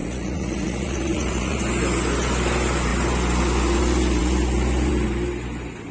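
A goods truck driving past close by, its engine running and tyres on the road, growing louder to a peak about four seconds in and then falling away near the end.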